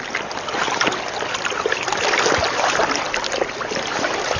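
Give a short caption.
River riffle flowing steadily around the legs of a tripod standing in the current.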